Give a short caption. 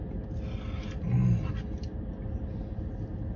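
Spoon clicking and scraping in a cup of frozen dessert over the steady low hum of a car cabin.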